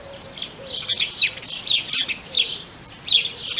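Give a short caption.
Small birds chirping continuously in quick, dense calls.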